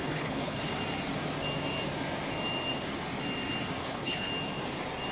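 Lorry reversing alarm beeping steadily, one short high beep about every second, over the low, even running of a lorry's diesel engine while it manoeuvres.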